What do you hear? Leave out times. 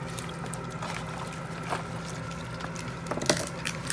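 A striped skunk chewing peanuts close up.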